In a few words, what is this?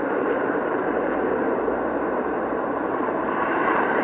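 ambient noise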